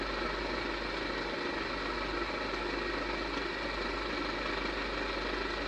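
A steady mechanical drone, even in level and unchanging.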